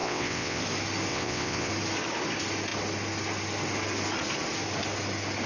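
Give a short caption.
Stahl BL 200 hardcover book production line running, a steady mechanical clatter and whir.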